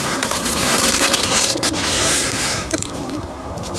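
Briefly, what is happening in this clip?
Hands rustling and scraping through leaves and mulch while picking strawberries.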